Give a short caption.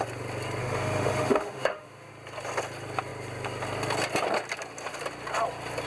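Polaris side-by-side running slowly through dense brush.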